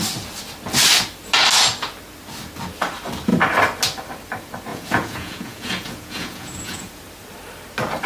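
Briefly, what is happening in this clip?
Scattered knocks and clicks of flat-pack furniture panels and fittings being handled and fitted together by hand.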